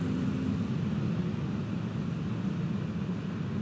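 Steady low rumble of ambient noise inside a concrete pedestrian tunnel, an even drone with no distinct events.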